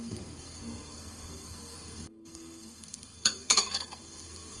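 Chopped garlic dry-roasting in a hot nonstick frying pan with a faint steady sizzle. About three and a half seconds in, chopped green chillies are tipped in from a bowl and land with a short patter of clicks.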